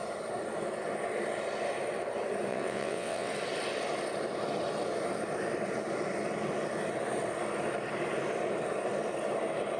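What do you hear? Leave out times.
A turbine on an Antonov An-12 spooling up at start.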